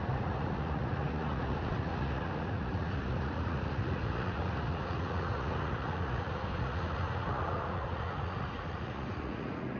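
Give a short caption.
Boeing 777 jet engines running at takeoff power.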